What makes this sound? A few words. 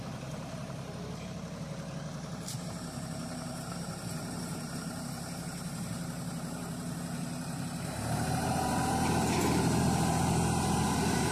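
tractor engine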